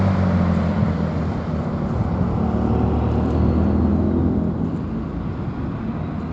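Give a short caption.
Passenger multiple-unit train approaching along the track.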